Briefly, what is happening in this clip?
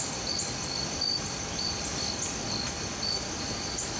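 Insects chirping and trilling: a steady high trill with irregular, higher chirps over it.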